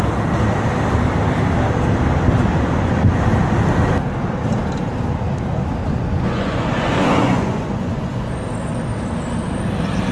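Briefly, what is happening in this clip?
Steady city road traffic.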